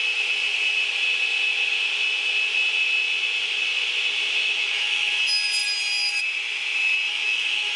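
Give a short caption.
Radial arm saw running with a steady, high-pitched whine while plywood drawer sides are crosscut to length.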